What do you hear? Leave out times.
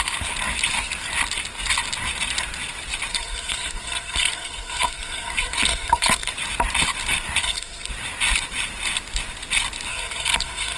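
Mountain bike riding over rough, stony dirt: tyres crunching, and the frame and chain rattling with sharp knocks at every bump.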